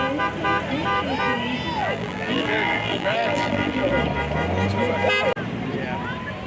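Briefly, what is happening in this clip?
Many car horns honking in overlapping blasts, mixed with people cheering and shouting.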